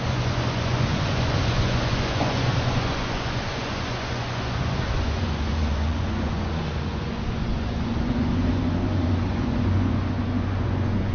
Coenhavenweg, Amsterdam, Nederland - Wasted Sound De Ring
The wasted sound of the Amsterdam ring road.
6 November 2019, 13:29